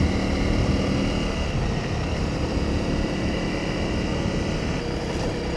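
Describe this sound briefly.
Honda CRF250 Rally's single-cylinder four-stroke engine running steadily as the bike rides along a gravel road, over a continuous rushing noise of tyres and wind.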